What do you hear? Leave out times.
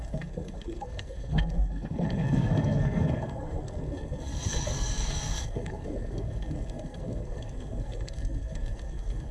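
Underwater sound picked up by a diver's camera.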